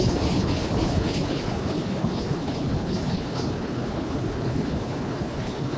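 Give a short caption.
A bird calling.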